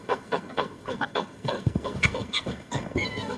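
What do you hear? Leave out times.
Snow monkeys giving short squeaky calls over fast crunching of hands and feet on snow.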